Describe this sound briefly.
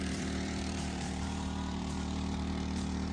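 Small gasoline engine of a portable water pump running steadily at a constant speed, pumping water out of a pond through a hose line.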